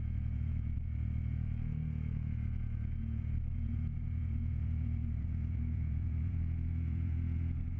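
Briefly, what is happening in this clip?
Motorcycle engine running steadily while riding down the road, heard close from the handlebars.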